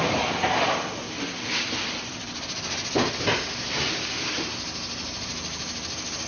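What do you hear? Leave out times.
A person tasting hot sopas off a ladle: several short, breathy bursts of air.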